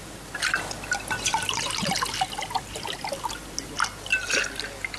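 Liquor poured from a bottle into a glass tumbler, splashing and glugging in short irregular blips for a few seconds. A couple of sharp knocks follow near the end.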